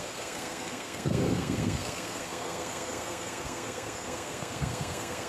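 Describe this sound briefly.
Scissors snipping through blouse fabric laid on a table.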